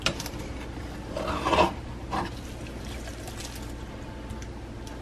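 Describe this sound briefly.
A steady low hum with a couple of sharp clicks.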